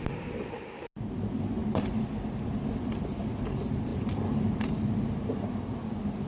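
Light plastic clicks and taps from a fidget spinner being handled and spun in the hands: one sharp click about half a second in, then a handful of lighter clicks spread over the next few seconds. The sound cuts out briefly just before the clicks begin.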